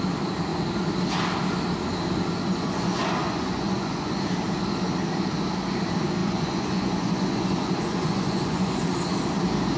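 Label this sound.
traffic noise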